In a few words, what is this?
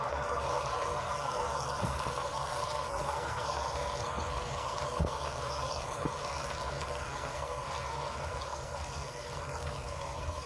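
frying food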